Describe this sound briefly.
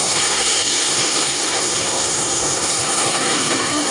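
Metrolink bilevel commuter train rolling past close by: a steady rush of wheel-on-rail noise with thin high wheel squeals over it.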